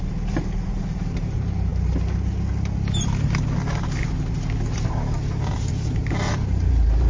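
Motor vehicle on the move: a steady low rumble of engine and road noise that swells briefly near the end.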